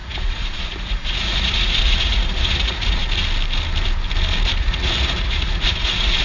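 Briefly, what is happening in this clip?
Wind buffeting on a helmet-mounted camera mixed with a Suzuki V-Strom 650 XT's V-twin engine running as the motorcycle is ridden along a road.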